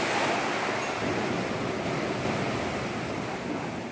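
Ocean surf: a steady rush of waves breaking on the shore, slowly fading out.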